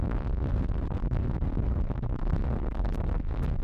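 Loud, steady wind noise buffeting an action camera's microphone at riding speed on a Honda CBR125R. The motorcycle's single-cylinder engine runs underneath.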